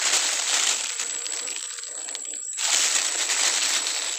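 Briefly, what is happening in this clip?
Thin clear plastic bag crinkling and rustling as a hand handles the round lumps inside it, in uneven spells of crackle.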